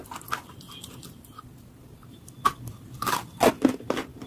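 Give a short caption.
A person biting and chewing dry clay chunks: bursts of sharp, crisp crunches as the lumps crack between the teeth, with quieter pauses between the bites.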